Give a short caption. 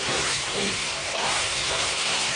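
Running water splashing, with a few brief louder splashes.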